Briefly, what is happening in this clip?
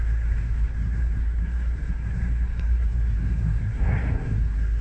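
Land Rover Defender 110 driving slowly, heard from inside the cab.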